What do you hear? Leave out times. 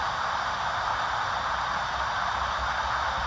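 Steady rushing hiss from an old camcorder tape played back through the camcorder's small speaker.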